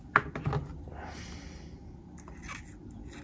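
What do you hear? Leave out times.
Small hard clicks and taps from hands handling metal knife parts and a needle-tip oil bottle.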